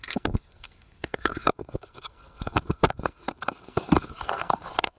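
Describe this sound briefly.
Close handling noise of a GoPro camera being fitted into its plastic waterproof housing: a run of sharp clicks and knocks.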